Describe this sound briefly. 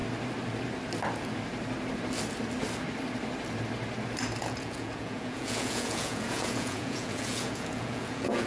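Packaging being handled as a compound microscope is unpacked: plastic wrapping rustles and the polystyrene box and insert are moved.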